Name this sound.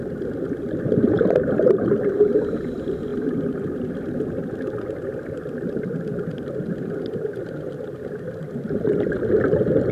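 underwater noise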